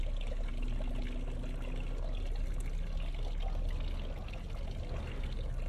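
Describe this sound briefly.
Water pouring from the carved mask spouts of a stone wall fountain and splashing into its basin, a steady trickling.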